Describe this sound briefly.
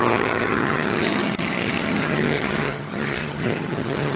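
Two racing quad bikes' engines running hard around a dirt speedway oval, their pitch rising and falling over and over as the riders accelerate and back off.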